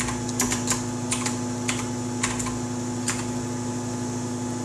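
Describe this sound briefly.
Computer keyboard typing: irregular key clicks, some in quick runs, over a steady hum with a few constant tones.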